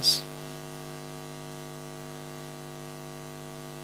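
Steady electrical hum in the recording, a stack of even tones that does not change, after a single short spoken word at the start.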